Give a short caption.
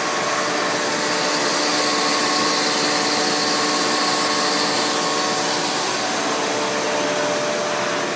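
Wire EDM machine running: a steady whirring drone with a few faint steady tones.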